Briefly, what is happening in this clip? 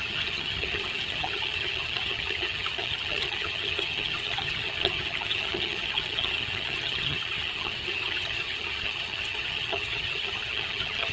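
Steady hissing, rushing background noise with a faint low hum and a few small ticks.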